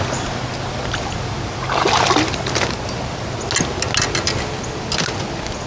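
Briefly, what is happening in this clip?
Sharp knocks and clicks from landing a hooked goldfish into a small boat.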